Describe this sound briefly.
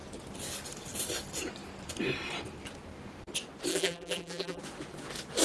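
Close-up eating sounds.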